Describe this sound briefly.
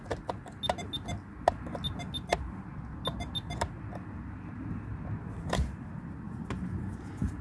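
Scattered clicks and light rattles as a handheld OBD code reader and its cable are handled and plugged into the car's diagnostic port, over a low steady rumble.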